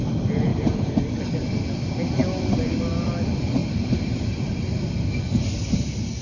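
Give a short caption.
Steam train passenger carriages rolling slowly past on the rails, a steady rumble with wheel clicks over the track.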